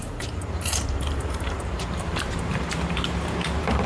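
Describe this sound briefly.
Close-up mukbang eating: a person biting and chewing fried chicken and fried catfish with rice, eaten by hand, with many small clicks throughout.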